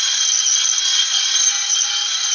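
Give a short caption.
Benchtop bandsaw running and cutting a curved outline through a thick wood block: a steady high-pitched whir and rasp of the blade in the wood.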